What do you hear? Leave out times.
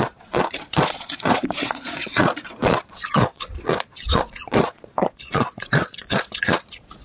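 Shaved ice crunching between the teeth as it is bitten and chewed, spoonful after spoonful.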